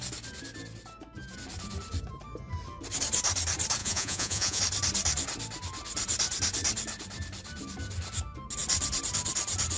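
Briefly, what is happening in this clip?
A 240-grit hand file sanding the underside of a long artificial nail in quick back-and-forth strokes, with a few short pauses. This is the bevelling of the inside of the nail, which evens out the C curve and tapers it.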